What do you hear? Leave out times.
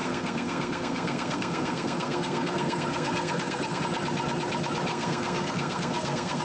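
XY-BT-288 two-line N-fold hand towel paper machine running: a steady mechanical hum with a fast, even clatter from its rollers and folding section.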